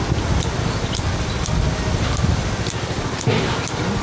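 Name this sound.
scissors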